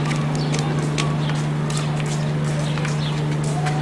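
Footsteps on a paved street, irregular light clicks about two a second, over a steady low hum.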